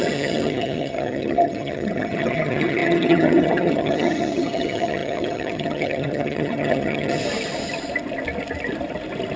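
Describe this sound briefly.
Underwater scuba breathing: the bubbling gurgle of exhaled regulator bubbles, surging in waves.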